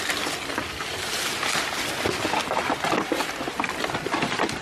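Goats browsing on cut leafy branches: irregular rustling of leaves and snapping of twigs, with the sharpest crack about three seconds in.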